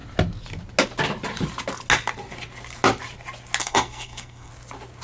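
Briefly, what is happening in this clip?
Shrink-wrapped cardboard trading-card hobby boxes being handled, slid and set down on a table: plastic wrap crinkling and rustling.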